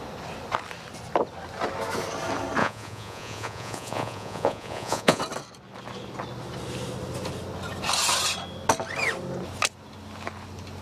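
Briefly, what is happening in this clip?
Knocks and clinks of a wooden board and a tape measure being handled at a miter saw station while measuring lumber.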